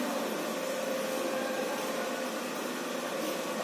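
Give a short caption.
Hydraulic plate shearing machine's pump motor running steadily, a hum with a whine over a hiss.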